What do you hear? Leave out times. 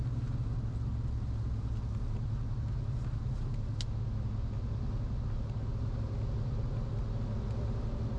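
Steady low rumble of a car driving on a wet road in the rain, heard from inside the cabin: engine and tyre noise with a faint hiss.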